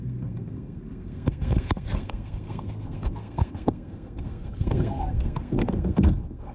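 Irregular knocks, bumps and rustling of a camera and gear being handled by hand aboard a kayak, with a steady low hum that fades out about half a second in.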